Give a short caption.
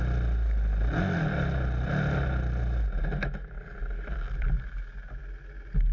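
Single-cylinder four-stroke Honda dirt bike engine pulling at steady throttle, its note wavering.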